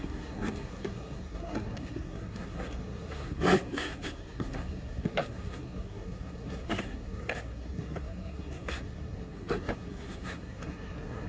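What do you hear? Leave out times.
Pen writing and sketching on paper: faint, scattered scratching strokes.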